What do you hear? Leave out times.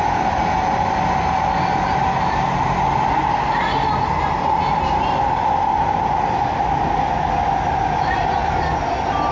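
Inside the cabin of an SMRT Kawasaki-Sifang C151B metro train under way.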